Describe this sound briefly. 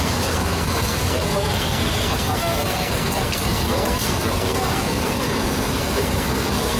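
Steady street-stall ambience: hot oil bubbling around large battered chicken cutlets in an open deep fryer, mixed with passing road traffic and background chatter.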